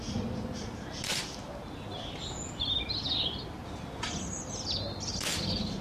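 Two sharp cracks about four seconds apart: air rifle pellets fired into a tin can packed with ice.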